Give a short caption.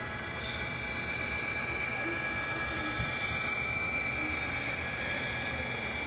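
HO-scale model freight train of intermodal trailer cars rolling along the track: a steady running noise with a thin high whine, and a few faint clicks.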